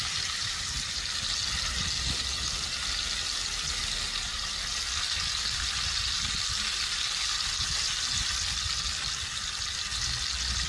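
Sauce-coated pork spare ribs sizzling steadily as they sear on the heat.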